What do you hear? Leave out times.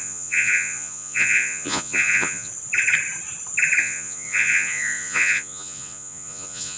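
Forest insects calling.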